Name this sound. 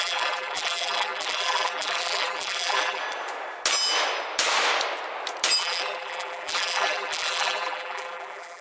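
pistol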